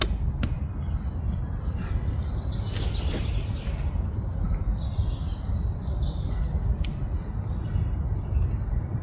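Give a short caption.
Woodland birds chirping faintly over a low, steady rumble, with a few soft clicks and rustles of handling at the tree trunk.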